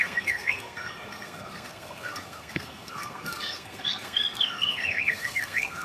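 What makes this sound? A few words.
bird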